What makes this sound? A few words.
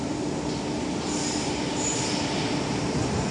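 metro train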